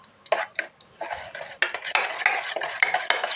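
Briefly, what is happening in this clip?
Metal spoon stirring a thick, wet mustard-and-poppy-seed paste in a steel tiffin box, with repeated irregular scrapes and clinks of the spoon against the steel sides.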